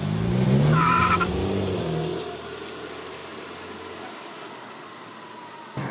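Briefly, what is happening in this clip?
A sharp thump.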